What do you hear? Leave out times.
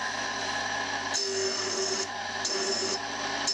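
Tool and cutter grinder running steadily while a twist drill in a sharpening attachment is ground on the side of the wheel.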